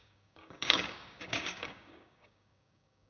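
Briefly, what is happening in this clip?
Thin sheet-metal grill parts being set down and shifted on a wooden tabletop.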